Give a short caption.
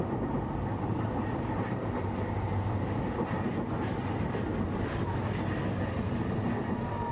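Running sound inside a JR East E233 series 5000 electric commuter train travelling at speed between stations: a steady, loud rumble of wheels on rail with a few faint steady whining tones over it.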